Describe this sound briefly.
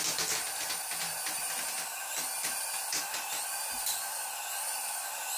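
Small toy RC helicopter hovering: the steady whine of its electric rotor motor, with a few sharp ticks now and then.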